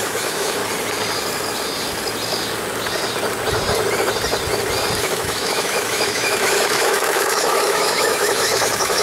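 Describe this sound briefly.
Tamiya Grasshopper RC buggy running on gravel, the noise of its electric motor and tyres rising as it passes close and fading as it drives off, several times over. Birds chirp throughout.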